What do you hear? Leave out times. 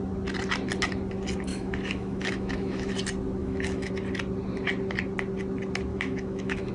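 Metal spoon clicking and scraping irregularly against a hard corn tostada shell as sour cream is spread over it, over a steady low hum.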